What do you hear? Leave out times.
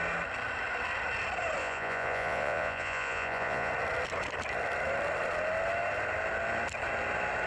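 Onboard sound of a WLtoys 104001 RC buggy driving hard on asphalt. The electric motor and drivetrain whine rises in pitch again and again with each burst of throttle, over a steady hiss and rumble.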